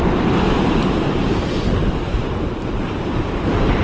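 Rough sea surf washing and breaking against shore rocks, with wind buffeting the microphone as a steady low rumble.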